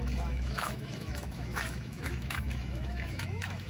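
Voices of people talking in the background over a steady low hum, with a few short clicks.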